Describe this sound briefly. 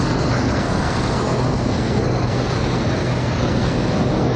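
Light aerobatic airplane's piston engine and propeller droning steadily in flight, under heavy airflow rush over the microphone.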